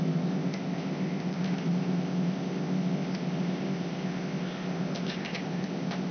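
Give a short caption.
Steady low room hum with a faint hiss, while the room is otherwise quiet.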